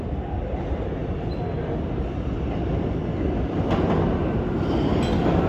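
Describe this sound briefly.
An R188 subway train on the 7 line pulls into an underground station.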